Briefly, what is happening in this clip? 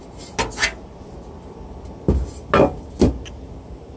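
Handling noise from a turntable's aluminium platter on a workbench.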